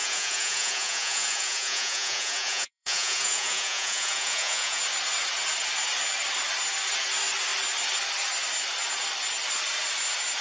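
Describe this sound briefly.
Handheld electric paddle mixer running steadily with a high whine, its paddle stirring a bucket of grey tile mortar smooth without lumps.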